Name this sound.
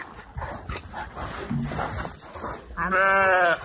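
farm animal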